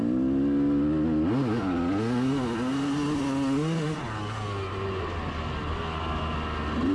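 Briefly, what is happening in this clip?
Dirt bike engine heard from on the bike, revving up and falling back again and again as the rider accelerates, shifts and rolls off through the course.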